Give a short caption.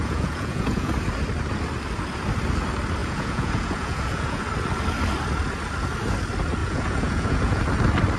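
Engine and road noise of a vehicle travelling along a road: a steady low rumble with a faint whine that climbs slowly.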